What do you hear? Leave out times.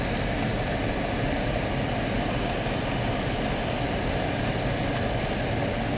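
A car driving slowly along a dirt road, heard from inside the cabin: a steady low rumble of engine and tyres.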